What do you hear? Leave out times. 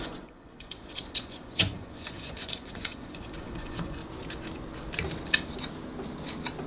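Handling of violin ribs, blocks and a small metal clamp on a workbench.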